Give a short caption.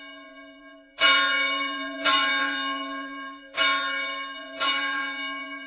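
A church bell tolling: a faint first stroke.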